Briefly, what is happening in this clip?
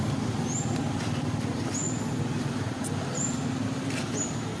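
Outdoor ambience.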